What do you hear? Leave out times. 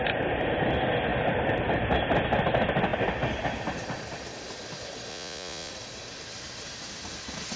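Freight train of tank cars rolling past: a steady rumble of steel wheels on the rails, with the wheels clicking over rail joints.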